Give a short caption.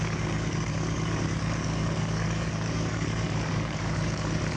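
Single-engine agricultural airplane's piston engine and propeller idling steadily on the ground.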